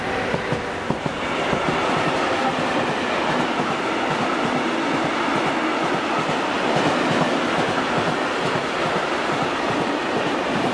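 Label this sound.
freight train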